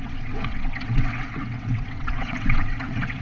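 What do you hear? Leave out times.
Water splashing and rushing against a K1 racing kayak as it is paddled along a creek, continuous and unbroken, with a low steady rumble underneath.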